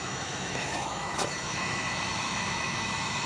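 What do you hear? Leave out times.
Electric heat gun running steadily, its fan blowing hot air onto window vinyl to soften the adhesive, with two light clicks.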